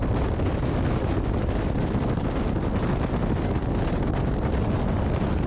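Steady rushing wind and road noise of a car moving at highway speed, with wind buffeting the microphone.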